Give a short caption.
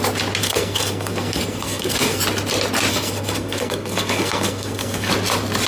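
Plastic bag of granulated sugar being handled and spooned from: irregular crinkles, rustles and light clicks, with a steady low hum underneath.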